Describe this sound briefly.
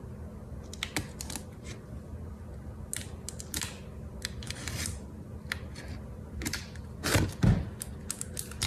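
Hands handling a stiff board mailer package and working at its taped flap.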